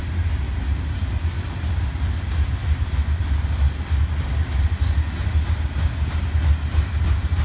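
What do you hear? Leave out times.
Loaded phosphate train of covered hopper cars rolling past: a steady, heavy low rumble with a rapid clicking of wheels over the rails.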